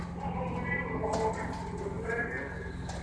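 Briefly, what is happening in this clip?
Voices talking on and off, with a few sharp knocks.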